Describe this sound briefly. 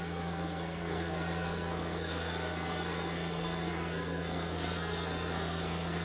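Subcompact tractor's diesel engine running at a steady, unchanging speed.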